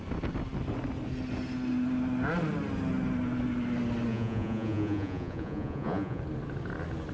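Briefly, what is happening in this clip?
Yamaha Aerox scooter's two-stroke engine with a Polini 70cc big-bore kit, ridden hard.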